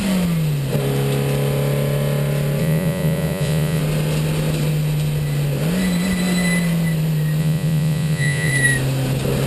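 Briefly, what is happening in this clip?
A 1972 Porsche 914 race car's 2270cc flat-four engine running hard on track, heard from inside the cockpit.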